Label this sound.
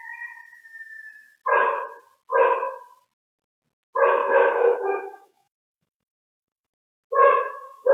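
dog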